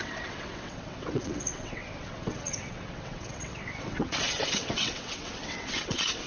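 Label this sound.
dry leaves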